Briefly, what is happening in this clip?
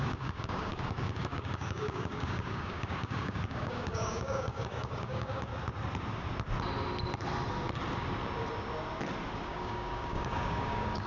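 Basketball dribbled rapidly and steadily on a hardwood gym floor, a quick regular run of bounces, with brief high sneaker squeaks now and then.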